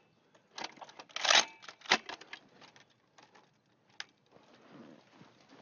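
Metal clicks and clacks of a belt-fed machine gun being handled and loaded, with a loud short clatter about one and a half seconds in and a sharp clack just after it, one more click near four seconds, then faint rustling.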